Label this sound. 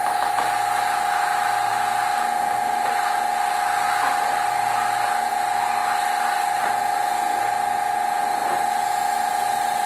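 pressure washer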